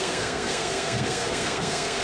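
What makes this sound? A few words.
pad rubbing wood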